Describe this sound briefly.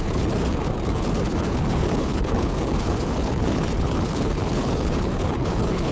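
Steady rush of wind over the microphone of a Hero XPulse 200 motorcycle riding at a constant speed, with the single-cylinder engine's sound buried beneath it.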